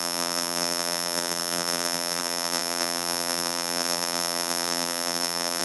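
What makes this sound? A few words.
vacuum cleaner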